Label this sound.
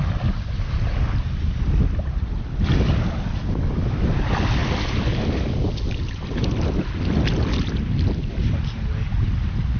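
wind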